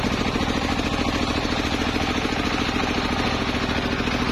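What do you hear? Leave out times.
Engine of a mobile circular sawmill running steadily, belt-driving a large spinning circular saw blade.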